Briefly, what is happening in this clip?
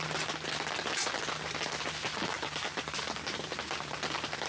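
Rain falling on a tent shelter's fabric, heard from inside: a dense, even hiss of drops with many scattered sharper drips.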